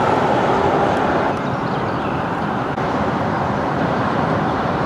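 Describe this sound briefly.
Steady road traffic noise.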